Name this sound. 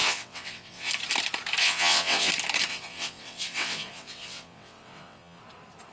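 foil wrapper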